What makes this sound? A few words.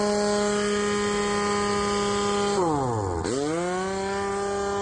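impact wrench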